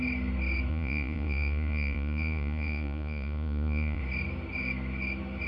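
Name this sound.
cricket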